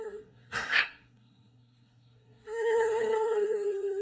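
A woman's voice giving a drawn-out, zombie-like moan on one held pitch that sags slightly. There is a short one at the start and a longer one of about two seconds in the second half, with a short breathy hiss about a second in.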